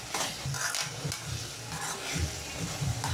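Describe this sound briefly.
A spoon scraping and clinking irregularly against a metal kadai as thick Indian gooseberry (nellikkai) thokku is stirred, the paste being cooked down until it thickens.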